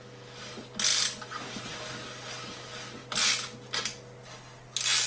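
Hand ratchet wrench clicking in three short bursts, with a few small clicks between, as a pivot bolt on a mountain bike's rear suspension linkage is undone.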